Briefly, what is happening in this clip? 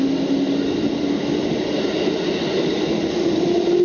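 Eight-car JR Central 211 series electric train pulling away from a station platform and gathering speed.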